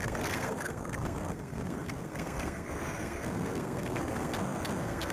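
Wind buffeting a small camera's microphone, a loud, uneven rumble with no voices.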